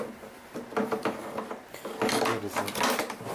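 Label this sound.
strap clips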